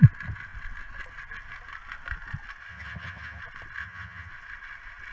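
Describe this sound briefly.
Underwater sound picked up by a diver's camera.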